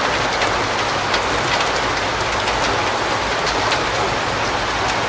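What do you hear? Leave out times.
Steady rain falling, a dense, even patter of drops that holds at the same level throughout.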